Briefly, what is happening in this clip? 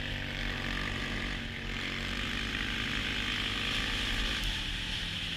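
ATV engine running under load, its revs rising and falling as the quad speeds up and eases off.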